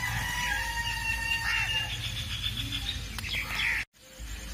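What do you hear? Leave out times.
A rooster crowing faintly.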